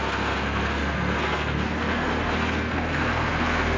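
Excursion boat's engine running steadily, a low hum, under a steady rushing hiss of water moving past the hull.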